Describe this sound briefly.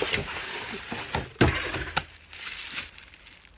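Plastic wrapping crinkling and rustling as a plastic-wrapped sleeping bag is pulled out of a cardboard box and handled.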